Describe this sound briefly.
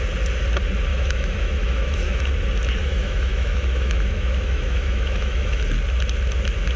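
Steady wind rush and buffeting on a handlebar-mounted camera microphone with road-bike tyre hum on asphalt, riding at about 38 km/h. A deep, even rumble with no breaks.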